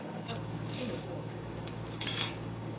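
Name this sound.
clink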